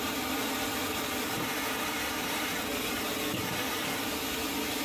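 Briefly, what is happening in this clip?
Rice vermicelli stir-frying in a steel wok over a gas burner.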